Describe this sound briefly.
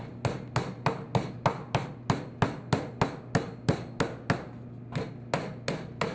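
Metal meat tenderizer mallet pounding raw chicken breast flat on a plastic cutting board.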